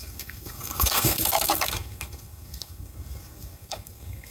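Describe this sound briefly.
Vervet monkey scrabbling through dried corn kernels on a wooden stump close to the microphone.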